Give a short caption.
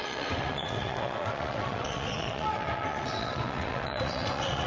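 Basketball game sounds in a gym: players' and spectators' voices calling out, with a basketball bouncing on the hardwood court and scattered sharp knocks.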